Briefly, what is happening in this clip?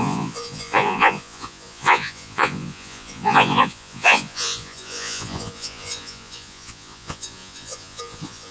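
Two puppies play-fighting, growling and letting out short sharp yelps in irregular bursts.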